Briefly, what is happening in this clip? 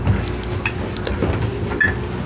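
Scattered light clinks and knocks of household objects being handled.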